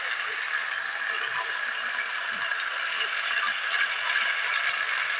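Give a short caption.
Sautéed zucchini, mushrooms, onion and tomato sizzling steadily in a pan, a constant frying hiss with fine crackles.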